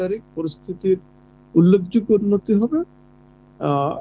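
Steady electrical mains hum, a low buzz with a stack of overtones, running under a man's speech and plain in the pauses between his phrases.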